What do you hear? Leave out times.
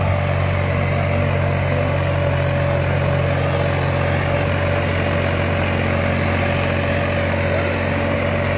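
Swaraj tractor's diesel engine running steadily under load, pulling a disc harrow through the soil, with a constant low hum and a steady higher whine above it.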